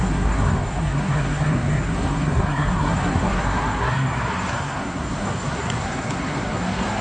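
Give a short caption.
Road traffic on the street: cars passing close by, their engine hum and tyre noise swelling and fading one after another.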